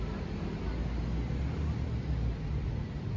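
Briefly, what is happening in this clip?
City street traffic noise from passing cars, with wind on the microphone adding a heavy, uneven low rumble.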